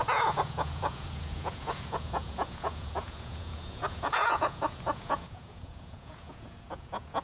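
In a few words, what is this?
chicken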